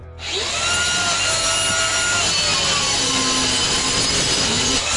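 Angle grinder cutting through a brick: it starts about half a second in, runs steadily for about five seconds with its whine shifting in pitch as the disc bites, and spins down at the end.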